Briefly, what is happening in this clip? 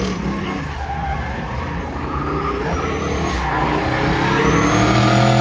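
Drift car's engine held at high revs as the car slides, with tyre noise underneath.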